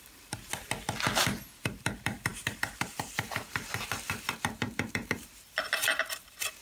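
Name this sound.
mallet and chisel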